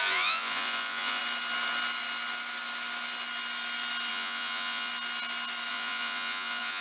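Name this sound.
drum sander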